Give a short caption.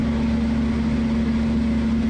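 Diesel freight locomotive running with a steady engine hum and a strong low steady tone.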